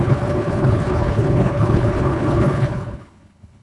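Steady hiss and low hum with a faint steady tone, the background noise of a recorded talk being played back between sentences. It cuts off suddenly about three seconds in as the playback is stopped.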